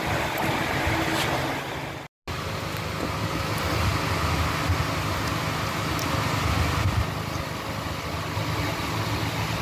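Steady low rumble of background noise with a few faint ticks, cut by a brief silent break about two seconds in.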